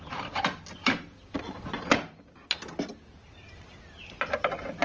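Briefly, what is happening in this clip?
Hard plastic parts of a Keurig coffee maker's casing and handle being fitted together by hand: irregular sharp clicks and knocks with rubbing in between.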